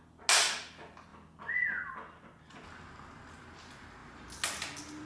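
Small hardware clicking as a motorcycle turn-signal blinker and its bolt are handled and fitted into the plastic tail panel: one sharp click less than half a second in and a few lighter clicks near the end. A short whistle-like tone falls in pitch about one and a half seconds in.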